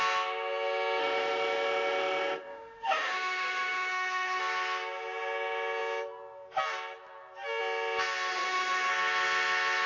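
Locomotive air horn blowing the grade-crossing signal: two long blasts, one short, then one long. Near the end it gives way to the rumble of a moving train.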